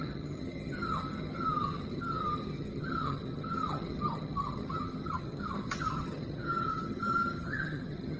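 A puppy whining in a series of short, high whimpers, many falling in pitch, coming quicker in the middle of the run. A single sharp click sounds about five and a half seconds in.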